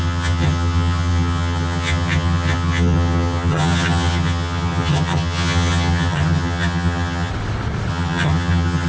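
A steady low mechanical hum, like an engine running, with scattered small clicks and taps over it; the hum stops shortly before the end.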